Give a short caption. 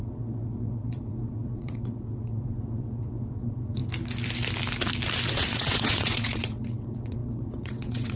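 Clear plastic zip-top bags of diamond-painting drills crinkling as they are handled, in two bursts.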